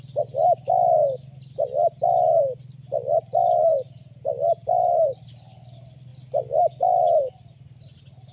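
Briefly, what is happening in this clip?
Spotted dove cooing persistently.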